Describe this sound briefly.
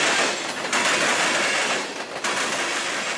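A CSX freight train passing close by.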